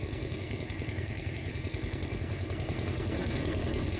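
Gusty windstorm buffeting the microphone with a low, uneven rumble that grows stronger about three seconds in.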